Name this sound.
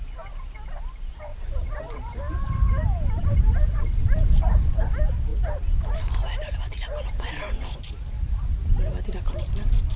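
gunshot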